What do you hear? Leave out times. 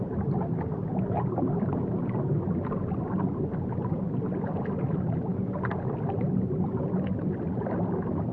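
Steady low underwater rumble of tank water, with small bubbling and gurgling pops all through.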